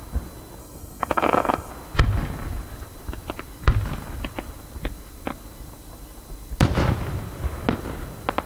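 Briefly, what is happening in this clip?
Aerial firework shells loaded with strobe stars, launching and bursting.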